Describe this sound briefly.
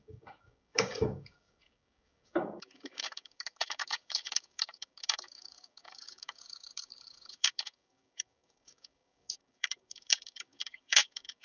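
A screwdriver working the slotted cover screws of a Bosch K-Jetronic warm-up regulator, giving a run of small, sharp metallic clicks and ticks.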